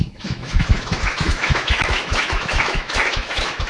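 Audience applauding: many hands clapping together, building up over the first second and then going on evenly.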